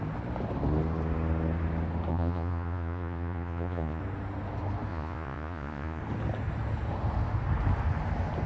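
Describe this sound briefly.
Road traffic: cars and a pickup truck driving over a railroad crossing.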